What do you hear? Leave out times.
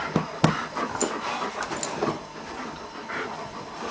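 Dogs panting and scuffling as a black German shepherd and a white puppy tussle over a plush toy.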